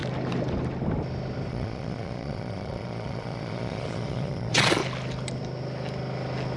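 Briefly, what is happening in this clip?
A boat's motor running with a steady hum.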